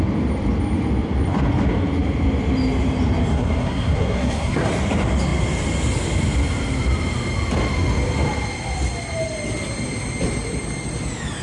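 Keio 8000 series electric train running, its Hitachi SiC-VVVF inverter and traction motors giving several steady high-pitched tones over the rumble of the wheels. A lower tone slides steadily down, and the high tones bend sharply downward near the end. A few sharp clicks of the wheels over rail joints come about halfway through.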